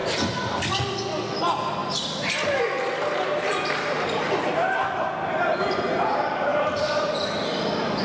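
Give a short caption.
Basketball dribbling and bouncing on a hardwood gym floor during a game, with the shouts and chatter of players and spectators echoing in the hall.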